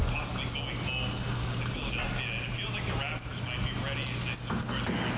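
Crinkling of a plastic food pouch as it is handled and cut open with scissors, over a steady low hum.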